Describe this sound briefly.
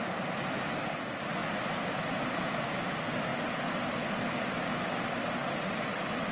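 Water rushing over a low concrete river weir: a loud, continuous, steady pour.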